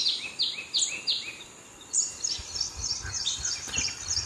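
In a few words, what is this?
animal call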